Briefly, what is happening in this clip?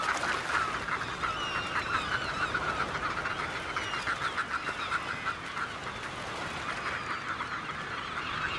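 A dense flock of northern fulmars and Laysan albatrosses squabbling over food on the water.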